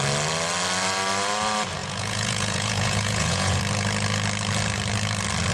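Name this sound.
car engine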